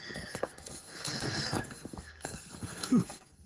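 Plastic screw-on end cap of a 4-inch pipe storage tube being fumbled and fitted by hand: scattered light knocks, clicks and rubbing of plastic on plastic, with one brief, louder pitched sound about three seconds in.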